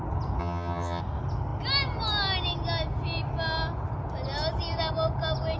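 A young girl's high-pitched voice in short phrases, starting about two seconds in, over a steady low rumble.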